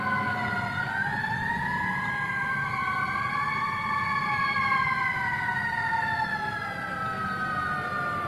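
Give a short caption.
Several siren-like wailing tones that overlap and glide slowly up and down, one over another, above a steady low rumble.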